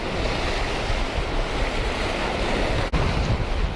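Ocean surf breaking and washing over shoreline rocks, with wind buffeting the microphone as a heavy rumble. There is a momentary dropout about three seconds in.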